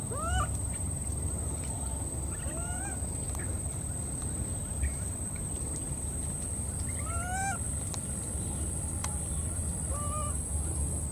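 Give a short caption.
Baby monkey crying: short, high-pitched arched cries, now single, now in quick runs of three to five, over a steady low rumble and a constant high whine.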